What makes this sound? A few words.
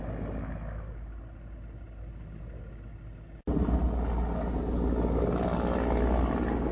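helicopter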